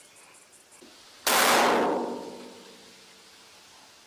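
Bonnet of a Toyota Land Cruiser slammed shut: one loud metallic clang about one and a half seconds in, ringing and fading over about a second and a half.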